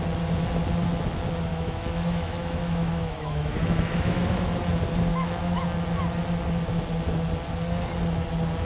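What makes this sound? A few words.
quadcopter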